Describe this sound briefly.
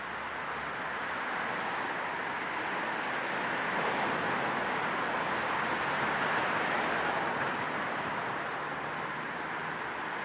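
Road traffic at night.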